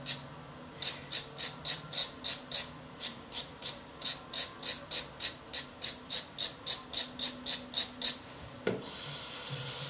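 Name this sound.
wire brush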